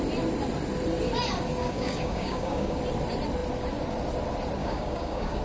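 Hong Kong Light Rail two-car train pulling away, its running hum with a steady whine that fades toward the end, under the voices of people on the platform.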